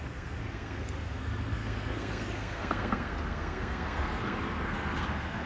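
Steady low outdoor background rumble, then a single sharp crack at the very end as a bat hits a pitched baseball.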